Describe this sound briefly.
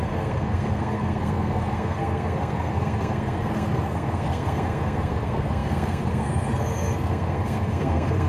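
Cabin sound of a NABI 40-SFW transit bus with a Cummins ISL9 diesel engine running steadily, its ZF Ecolife transmission barely heard.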